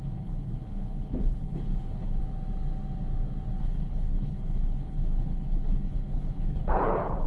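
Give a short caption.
Low, steady rumble of a train carriage.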